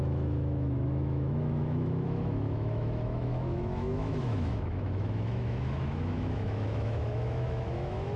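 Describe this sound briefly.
Onboard sound of a dirt late model's 604 crate small-block V8 running hard around a dirt track.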